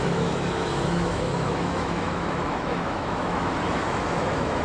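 Steady roar of surrounding city traffic, with a low engine hum that fades out about three seconds in.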